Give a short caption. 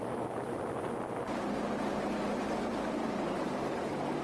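Motorboat under way: its engine running with wind and water rushing past.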